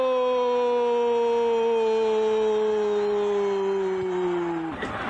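A Brazilian TV football commentator's long, drawn-out "gol" shout celebrating a goal. It is one held call that slowly falls in pitch and cuts off near the end.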